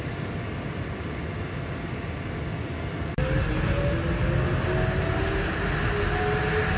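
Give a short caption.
Interior ride noise of a 2006 New Flyer city bus on a wet road: steady rumble and hiss.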